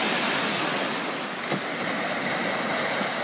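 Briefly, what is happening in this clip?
Small waves breaking and washing up a sandy beach, a steady hiss of surf.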